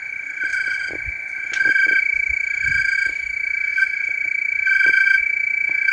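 Night chorus of small calling animals: a steady high trill runs throughout while a second, lower call pulses about once a second. A few faint low thumps come through underneath.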